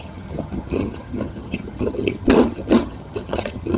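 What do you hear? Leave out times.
Close-up mouth sounds of chewing and biting chocolate cake with whipped cream, with many small wet clicks and smacks.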